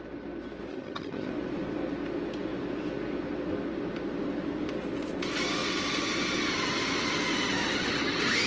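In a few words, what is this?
drill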